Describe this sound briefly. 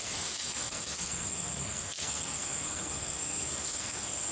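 Steady high-pitched insect drone, with scattered rustles and soft knocks as shoes are pulled off and feet shift over dry pine needles.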